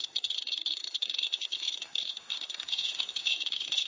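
Radalert Inspector Geiger counter chirping rapidly and irregularly, its high-pitched count clicks crowding into a near-continuous chatter that starts suddenly as it is held over a wipe sample from rain-soaked sheet metal. This is a high count rate, which the uploader puts at about 91 times background.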